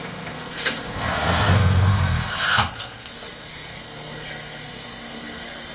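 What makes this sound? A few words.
steam locomotive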